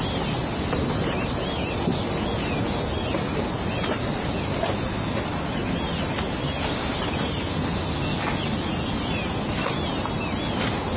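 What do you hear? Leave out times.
Steady high-pitched chorus of insects.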